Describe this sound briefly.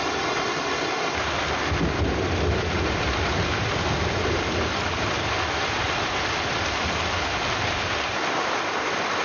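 Heavy downpour of rain hissing steadily on grass, paving and tile roofs.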